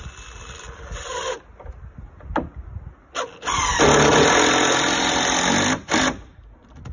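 Cordless drill driving screws through floorboards into the joists: a short run of the motor near the start, then a longer, louder run of about two seconds past the middle, followed by a brief spin.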